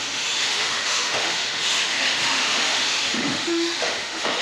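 A pack of electric 1/10-scale RC trucks (truggies and stadium trucks) racing on the track: a steady hiss and whine of brushless motors and tyres, with a few knocks and a short tone about three-quarters through.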